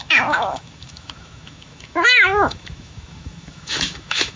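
Siamese kitten meowing twice: a short, rough cry just after the start and a clearer, longer meow that rises and falls about two seconds in. Two sharp clicks near the end.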